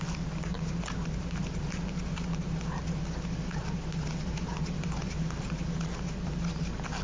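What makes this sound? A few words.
playing cards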